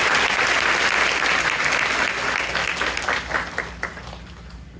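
Concert hall audience applauding, with one close pair of hands clapping steadily about three times a second; the applause dies away about four seconds in.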